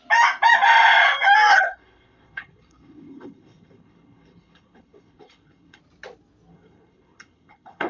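A rooster crowing once: a single call of about a second and a half that bends in pitch at its end. Faint, scattered clicks and knocks follow.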